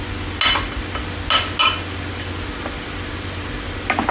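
A metal spoon clinking against a ceramic bowl: three sharp clinks in the first two seconds, then a few fainter knocks near the end.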